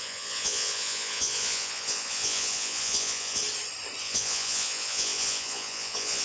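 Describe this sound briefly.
Spice paste of ginger, cumin and chilli with turmeric sizzling in hot oil in an aluminium kadai while a spatula scrapes and stirs it in repeated strokes; the masala is being fried down until the oil separates.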